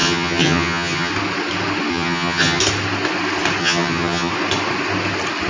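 A few sharp metal clicks of a screwdriver and pliers working the bolts on a wall-fan motor housing as they are tightened. A steady low hum runs underneath.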